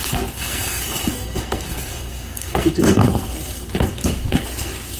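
Handling noises from boxes and packaging being moved about: a few short knocks and taps, a cluster about two and a half seconds in and three more a second later.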